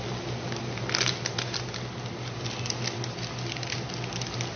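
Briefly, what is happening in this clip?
Pot of beef broth at the boil: faint, scattered crackles and ticks of bubbling over a low steady hum.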